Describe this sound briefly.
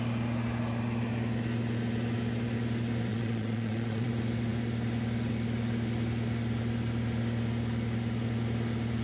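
FK9 ultralight aircraft's engine and propeller running steadily in flight, heard from inside the cockpit as a loud, even drone with airflow noise.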